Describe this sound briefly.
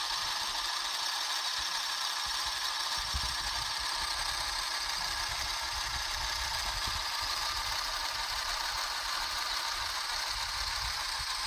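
A 1/6-scale Ford 427 SOHC model V8 engine running, its small electric motor turning the model's crank, pistons and valvetrain with a steady mechanical whir.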